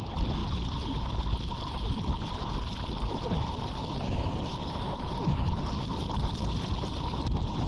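Sea water splashing and gurgling around a GoPro camera in the surf, over a steady low rumble.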